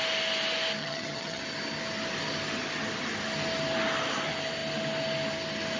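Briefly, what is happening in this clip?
Corded stick vacuum cleaner switched on, its motor spinning up to a steady whine over the rush of suction and running as it is pushed across the floor.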